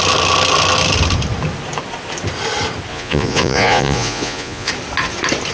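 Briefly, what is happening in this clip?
A Marquette distributor tester spinning a Hudson Jet distributor on its stand, a steady mechanical whine and whirr.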